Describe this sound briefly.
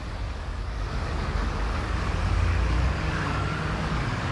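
Road traffic passing.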